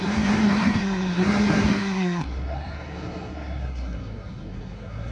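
Parked car engine running at the exhaust, a strong wavering drone over a rough noise. About two seconds in it cuts to a quieter steady low hum with a slowly rising and falling whine from another running car.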